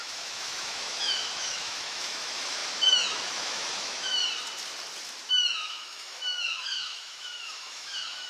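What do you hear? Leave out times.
A colony of seabirds calling.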